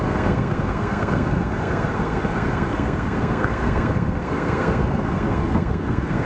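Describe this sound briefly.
Suzuki GSX-R150's single-cylinder engine running under way through traffic, its note shifting in pitch as the bike slows and picks up speed, over a constant rush of wind noise on the bike-mounted microphone.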